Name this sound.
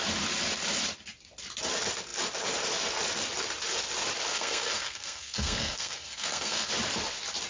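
plastic bag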